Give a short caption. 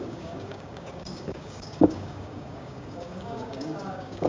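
Voices talking quietly in the background.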